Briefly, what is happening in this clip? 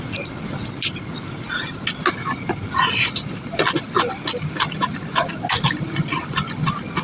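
Close-up eating sounds of a man chewing and slurping mie ayam chicken noodles. The sounds are quiet, with many irregular small mouth clicks.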